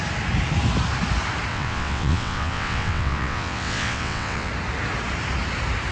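Wind buffeting the microphone, with the noise of a passing aircraft swelling to a peak about three and a half seconds in and then fading.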